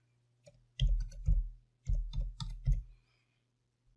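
Computer keyboard being typed on, a run of quick keystroke clicks in two short bursts between about one and three seconds in.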